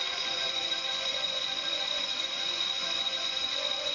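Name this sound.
angle grinder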